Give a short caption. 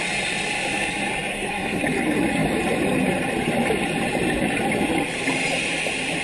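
Scuba breathing through a regulator, heard underwater through a camera housing.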